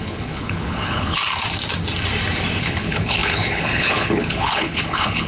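Biting into and chewing a crispy deep-fried egg roll: a sharp crunch of the fried wrapper about a second in, then softer crunches as it is chewed.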